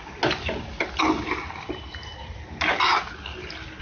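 A long metal spoon stirring chicken pieces in a wide metal pan: intermittent scrapes and clinks of the spoon against the pan, about a second apart.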